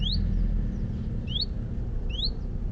Unnamed Road, Malton, UK - chiffchaff and tractor ...
chiffchaff and tractor ... chiffchaff call ... juxta-positioned with the mating call of a reversing tractor ... loading bales onto an articulated lorry in the middle of a field ...